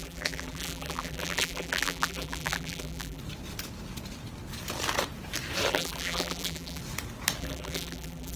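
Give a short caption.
Disposable gloves being pulled on and worked down over the fingers: faint, irregular rustling and crinkling of the thin glove material, with small clicks now and then.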